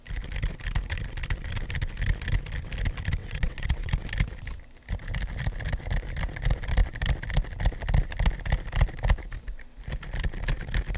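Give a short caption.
Fast typing on a GAS67 mechanical keyboard built to be quiet, with Gazzew Bobagum silent switches, PBT keycaps fitted with O-rings, and cork and IXPE-sheet dampening.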